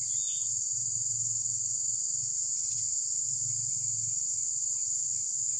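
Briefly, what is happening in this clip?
Steady high-pitched insect chorus, a continuous drone that runs on without a break.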